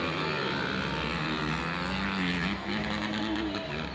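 Motocross dirt bike engines revving on the track, their pitch rising and falling as the riders work the throttle through the corners.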